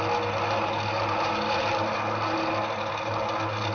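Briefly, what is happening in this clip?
Miniature ride-on park train running steadily along its track: the locomotive's drive gives a continuous mechanical hum and whine.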